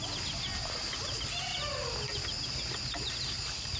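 Chickens clucking softly, with many short high peeps and a few low gliding calls, over a steady high-pitched drone.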